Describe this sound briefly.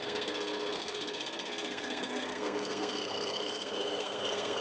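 Wood lathe running with a hand-held turning chisel cutting a spinning wooden spindle: a steady motor hum under the hiss and scrape of the cut.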